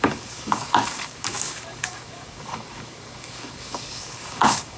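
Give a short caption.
Paper pockets being folded and creased on a scoring board with a bone folder: scattered rustles, taps and scrapes of the card and the tool.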